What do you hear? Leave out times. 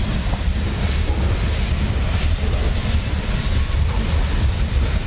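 Gondola cars of a long freight train rolling past close by, a steady rumble with wheel-and-rail clatter.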